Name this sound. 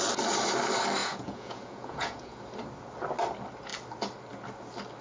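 slurping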